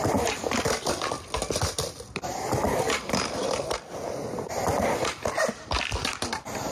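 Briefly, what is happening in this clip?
Skateboard wheels rolling on concrete in several runs, broken by sharp clacks and pops of the board, with the board scraping along the top of a concrete ledge.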